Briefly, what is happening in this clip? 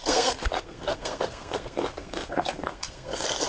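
Close-miked eating sounds: chewing and crunching of food.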